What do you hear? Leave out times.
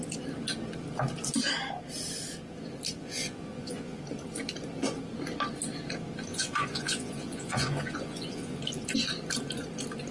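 Close-up eating sounds of ramen noodles in soup being slurped and chewed, with many short wet mouth clicks and smacks.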